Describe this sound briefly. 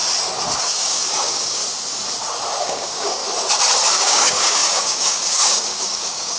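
Water spraying from a garden hose spray nozzle onto a car's roof, rinsing off the soap.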